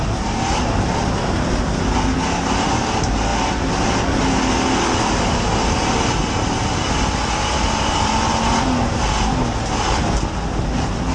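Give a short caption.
Dirt oval race car's engine heard from inside the cockpit, running hard under racing load, its pitch rising and falling as the driver lifts and gets back on the throttle.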